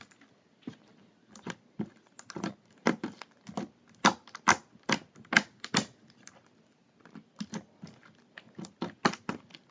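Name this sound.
slime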